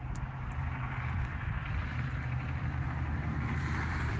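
A vehicle engine running with a steady low rumble that grows a little louder toward the end, with a faint click or two near the start.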